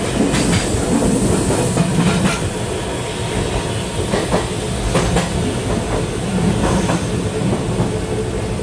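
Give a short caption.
Fukui Railway 770-series car running, heard inside the passenger car: a steady rumble of wheels on rail under a constant hum, with scattered clicks and knocks.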